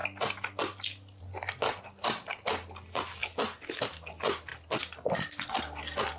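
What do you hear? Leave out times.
Close-miked eating of spicy ramen noodle soup: a run of wet chewing and mouth smacks.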